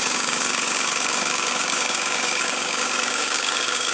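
Makita DTD154 18V brushless cordless impact driver in T mode, hammering a 75 mm wood screw into a wooden post. Its impact mechanism gives a steady, fast rattle at an even level.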